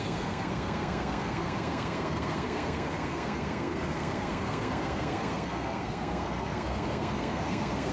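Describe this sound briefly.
Racing go-kart running at speed.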